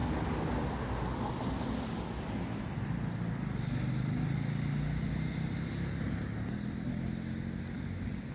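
A motor vehicle's engine hum over a steady outdoor background hiss, a little louder around the middle.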